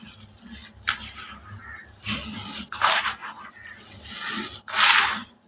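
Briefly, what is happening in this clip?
Dry cement and concrete lumps being crushed and crumbled by hand in a plastic basin: gritty crunching and the hiss of falling powder, in several short bursts with a sharp click or two between them.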